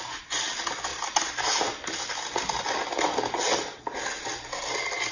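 Scissors cutting a sheet of paper: a faint, irregular run of snips with the paper rustling as a circle is cut out.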